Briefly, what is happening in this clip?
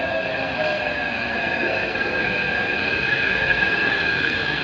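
Taipei Metro C371-type refurbished train running into an underground station and slowing: its motor tones slide down in pitch as it brakes, while a steady high whine and the overall rumble grow louder as it nears the platform.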